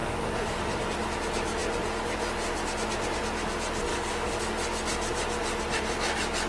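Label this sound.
stencil brush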